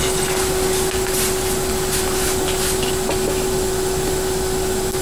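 Steady electrical hum with one constant tone, with a few faint clicks and rubbing noises.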